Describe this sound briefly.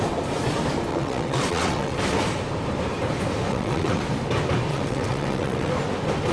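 Express train's coaches running along the track, heard from the open door: a steady rumble and rush with the wheels clacking over rail joints now and then.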